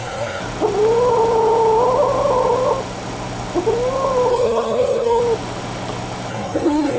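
Young kittens meowing: three long, drawn-out calls, the first starting about a second in and lasting about two seconds, a second one of similar length, and a lower-pitched one near the end.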